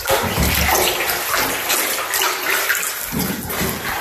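Canoe paddles dipping and pulling through still water inside a narrow rock tunnel, the splashes and drips echoing off the rock walls. There are a couple of light knocks near the start.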